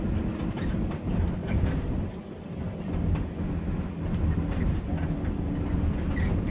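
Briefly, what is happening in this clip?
Inside the cabin of a moving coach bus: a steady low engine drone with road noise.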